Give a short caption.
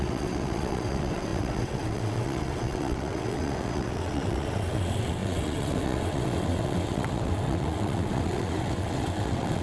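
Panavia Tornado's twin RB199 turbofan jet engines running steadily.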